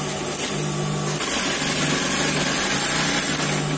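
High-speed industrial sewing machine stitching thin stretch fabric: a steady motor hum that grows louder about one and a half seconds in.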